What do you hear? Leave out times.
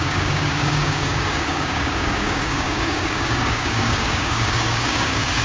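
Model trains running on layout track: a steady whirring hiss from the motors and wheels on the rails over a low hum.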